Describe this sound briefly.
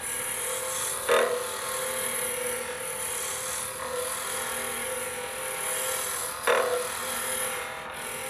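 Wood lathe spinning pen blanks on a mandrel at around 2,000 rpm while a spindle roughing gouge cuts them: a steady scraping hiss of the cut over the lathe's hum.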